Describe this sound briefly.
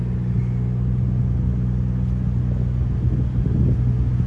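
Low, steady engine hum of road traffic, slowly growing louder.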